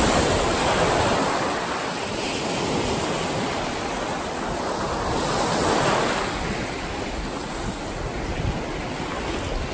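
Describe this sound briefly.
Small ocean waves breaking and washing up a sandy beach.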